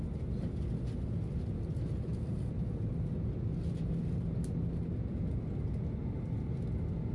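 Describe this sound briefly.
Steady low drone of an Airbus A380's Rolls-Royce Trent 900 engines and rushing airflow, heard inside the upper-deck cabin during the climb after takeoff.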